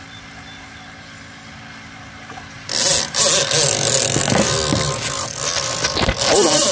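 Low steady background for about three seconds, then loud rubbing, scraping and knocking as the phone recording is grabbed and jostled against the canoe, with a few short squeaks among the handling noise.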